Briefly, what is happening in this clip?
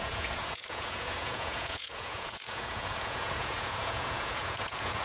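A thin green stick split lengthwise by hand: its fibres tear in short, sharp, crackling rips, about six of them, over a steady low hiss.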